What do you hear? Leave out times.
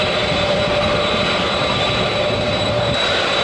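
The four General Electric TF39 turbofan engines of a Lockheed C-5A Galaxy running on the ground: a steady jet whine with several high tones over a low rumble.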